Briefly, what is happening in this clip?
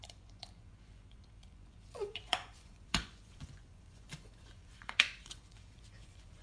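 Plastic sauce squeeze bottles being squirted over tortillas and handled on a wooden table: scattered short squirts, clicks and knocks, a dozen or so, with gaps between.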